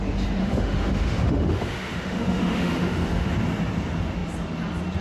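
Class 165 diesel multiple unit passing through the station: a steady diesel engine hum under rail and wheel noise, swelling loudest about a second in.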